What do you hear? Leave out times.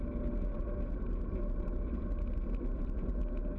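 Steady, loud wind rush on the microphone of a handlebar-mounted camera during a fast bicycle descent, mixed with tyre noise on asphalt and a few short clicks from road bumps.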